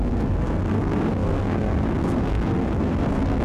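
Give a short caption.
Airliner cabin noise during the landing rollout.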